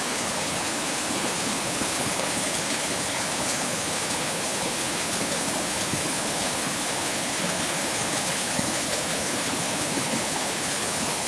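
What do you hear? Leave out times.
Spring-fed mountain stream cascading over rocks: a steady, even rush of falling water.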